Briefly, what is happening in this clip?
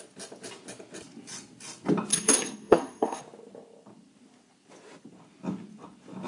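Hand tools and metal parts knocking and clanking at irregular intervals, with several loud thunks, during work on a car's rear suspension and shock absorber mounts.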